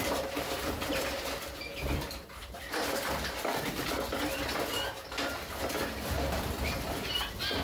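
Young canaries fluttering and flapping their wings, with many short clicks and knocks of the cage or box being handled and a few short high chirps.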